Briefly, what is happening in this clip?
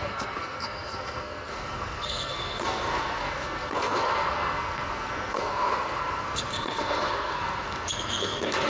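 Tennis rally.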